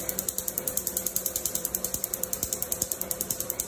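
Tattoo-removal laser handpiece firing on skin, a sharp snap about ten times a second in a steady rhythm, over a steady hum from the laser unit.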